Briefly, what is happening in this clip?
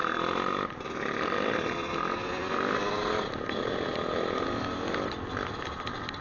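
Enduro dirt bike engine heard from on board the bike, its pitch rising and falling as the rider works the throttle.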